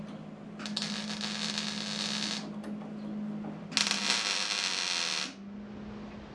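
MIG welder tacking a steel patch panel into a Land Rover front grille: two bursts of crackling arc, the first about two seconds long starting near a second in, the second about a second and a half long, over a steady hum.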